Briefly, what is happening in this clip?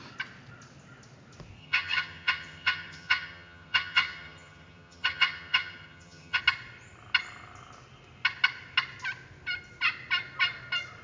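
Wild turkey gobbling repeatedly.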